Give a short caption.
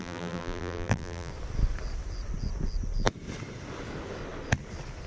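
Jaw Breaker 9-shot consumer firework cake firing its shells one at a time.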